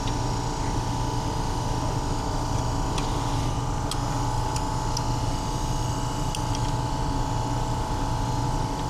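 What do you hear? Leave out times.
Steady hum of an electric motor turning the Sherman diesel's fuel pump on a test rig, pushing fuel through the lines to bleed out air. A few light clicks of a wrench on the injector fuel-line fittings sound over it.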